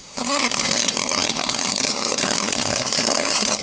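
A click, then a small vibrating motor starts buzzing steadily about half a second in and keeps running. It is wired into a solar garden light's original circuit, which drives it from a battery once the light goes out.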